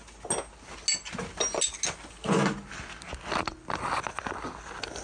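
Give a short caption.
Hand tools and metal engine parts clinking and scraping during a workshop teardown: a run of irregular knocks and clatter, the first few with a bright metallic ring.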